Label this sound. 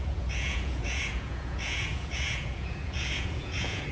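bird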